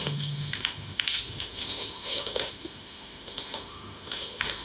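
Plastic wedges of a 48-piece Rubik's Snake twist puzzle clicking as they are rotated by hand: an irregular scatter of small sharp clicks, the sharpest about a second in.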